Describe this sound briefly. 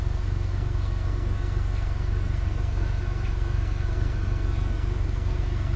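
A steady low engine hum, with a few faint steady tones held above it, running evenly without change.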